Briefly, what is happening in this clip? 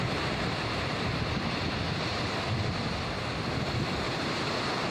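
Small ocean waves breaking and washing up a sandy beach in a continuous wash of surf, with wind buffeting the microphone as a low rumble.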